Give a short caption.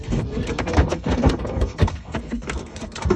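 Freshly gaffed halibut thrashing on a fibreglass boat deck: a rapid, irregular run of thumps and slaps.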